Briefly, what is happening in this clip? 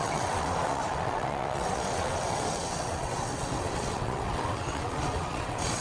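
Loaded freight cars (covered hoppers and tank cars) rolling steadily past close by, their steel wheels rumbling and clattering on the rails, with a high squeal from the wheels on the curving track.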